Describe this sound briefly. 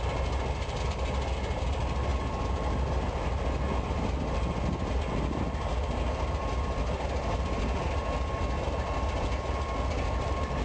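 CSX freight train's diesel locomotives passing slowly: a steady, loud rumble of engines and wheels on rail.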